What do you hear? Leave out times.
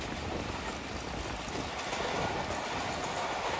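Passenger train running along the track, its wheels clattering over the rail joints under a steady loud rumble.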